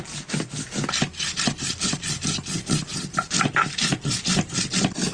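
Stone roller of a shil-nora (sil-batta) being pushed back and forth over a pitted stone grinding slab, crushing green and dried red chillies into a paste: a fast, even run of gritty stone-on-stone scraping strokes.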